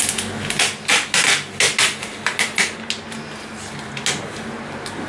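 Clear packing tape being peeled and pressed onto paper: an irregular run of sharp crackles and clicks over the first three seconds, then one more click.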